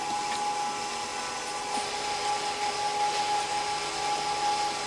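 A motor running steadily, a constant hum and whine that holds the same pitch throughout.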